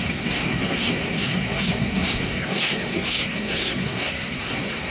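Broom sweeping a concrete floor in quick, even strokes, about two a second, each a short scratchy swish; the strokes stop about four seconds in.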